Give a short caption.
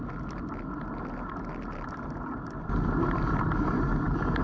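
Bicycle riding over a dirt trail: steady tyre rumble and rattling, picked up by a camera riding on the bike.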